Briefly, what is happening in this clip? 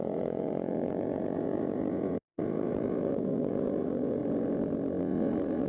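Small single-cylinder four-stroke motorcycle engine revving up and down as the bike speeds up and slows through bends.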